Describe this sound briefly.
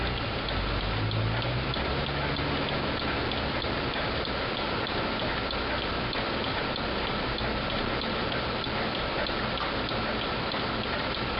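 Small Ansonia 8-day mantel clock movement ticking through its strip recoil escapement, an even run of rapid, sharp ticks.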